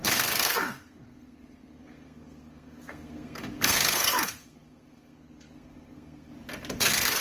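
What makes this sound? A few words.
impact wrench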